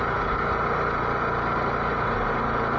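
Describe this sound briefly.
Cub Cadet garden tractor engine running steadily.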